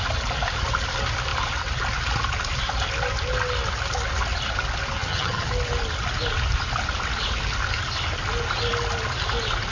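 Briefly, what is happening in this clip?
Water trickling and splashing steadily down a rock waterfall into a garden pond.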